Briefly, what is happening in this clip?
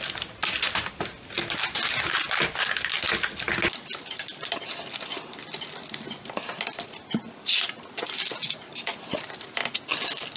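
A potato masher pressing boiled potatoes flat on a parchment-lined baking sheet.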